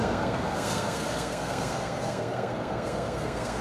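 Steady background rumble and hiss with a faint low hum.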